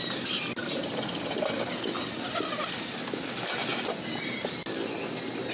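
Wood fire burning under a cooking pot, a steady soft hiss with faint crackle, and two sharp knocks, about one and a half and three and a half seconds in, the second as the aluminium lid is set on the pot. Short high bird chirps now and then.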